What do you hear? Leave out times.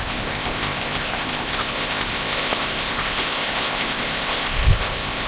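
Steady rain pouring down.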